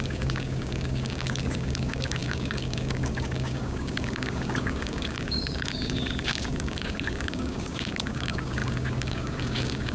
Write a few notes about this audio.
This recording was taken at the entrance of an ant nest. There's no further edition of any kind. Zoom H2n with primo EM 172, For better audio quality and other recordings you can follow this link: José Manuel Páez M.